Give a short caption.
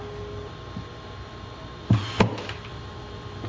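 RIDGID cordless brad nailer firing brad nails through solid oak trim into a plywood box.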